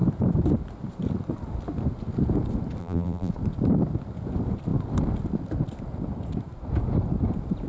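Wind buffeting the camera microphone: an uneven low rumble with irregular soft thuds.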